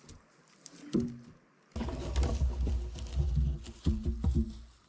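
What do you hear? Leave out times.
Rustling and footfalls in dry grass and forest litter with a few thuds.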